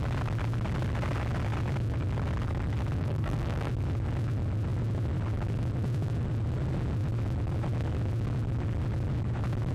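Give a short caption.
Storm wind buffeting an outdoor camera microphone: a loud, steady low rumble with a rough hiss over it.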